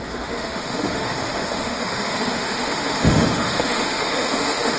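Ground fountain firework (anar, a flowerpot cracker) spraying sparks with a steady, loud hiss, with one dull thump about three seconds in.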